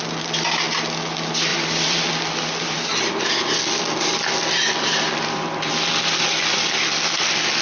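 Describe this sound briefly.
Noodles and batter sizzling steadily on a hot flat iron teppan griddle, as metal spatulas scrape, toss and press them, with a few sharp metal clicks on the plate. A steady low hum runs underneath.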